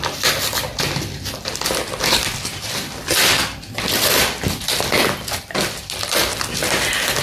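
Yellow paper mailing envelope being crinkled and torn open by hand, an irregular run of paper crackles with a louder one about three and a half seconds in.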